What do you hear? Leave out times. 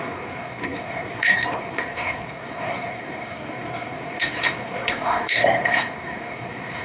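A metal spoon clinking and scraping against a china bowl.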